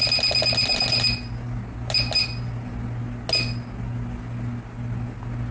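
Ticking of a Waltham Model 1890 size 6 pocket watch movement beating 18,000 times an hour, picked up and played through a timegrapher's speaker as fast, even, ringing clicks over a steady low hum. The ticking stops about a second in, leaving a few lone clicks while the timegrapher's settings are changed, and starts again near the end as the machine re-detects the beat rate.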